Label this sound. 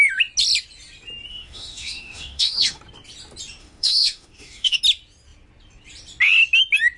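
magpie-robin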